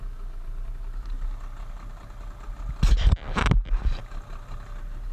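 Small boat's outboard motor running steadily at low speed. Two loud bursts of noise come about two and a half and three and a half seconds in.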